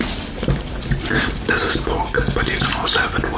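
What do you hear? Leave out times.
Close-miked chewing and biting of a pork shashlik wrapped in flatbread: wet mouth sounds and irregular clicks as the meat and bread are chewed.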